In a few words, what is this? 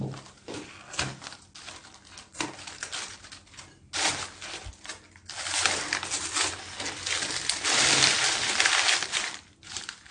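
aluminium foil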